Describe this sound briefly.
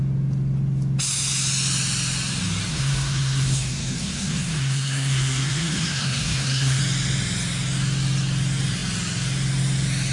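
A steady low machine hum from the spray rig.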